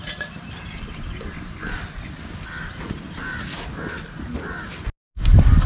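Crows cawing, a run of about six short caws in the middle, over a low background. Near the end, after a brief cut-out, comes a louder low rumble of handling or wind noise.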